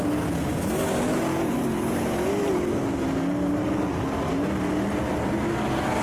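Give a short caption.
Several dirt modified race cars' V8 engines running hard around a dirt oval, several engines overlapping, their pitch rising and falling as they lap through the turns.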